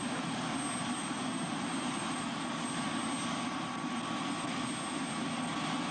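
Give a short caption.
Helicopter running on the ground with its main rotor turning: a steady engine and rotor noise that keeps an even level throughout.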